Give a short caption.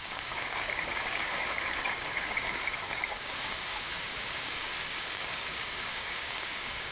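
Steady hiss from a camera recording underwater inside its housing.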